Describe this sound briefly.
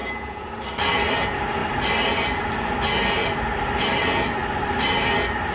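Horizontal boring mill line-boring a crane part.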